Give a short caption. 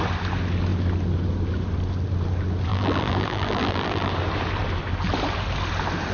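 Small waves washing in and draining back over a sand-and-pebble beach, in repeated swells, with wind on the microphone making a steady low rumble.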